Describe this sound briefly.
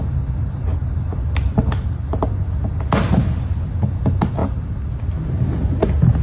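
Irregular taps, clicks and a few sharper knocks as a box cutter is worked around the cut-out in a hollow plastic skeleton head, one knock trailing into a brief scrape, over a steady low hum.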